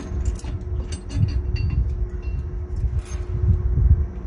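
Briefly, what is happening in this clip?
Irregular metallic clinks and taps as steel bolts, nuts and washers are handled and pulled from a steel trac bar bracket on the axle housing, over a steady low hum.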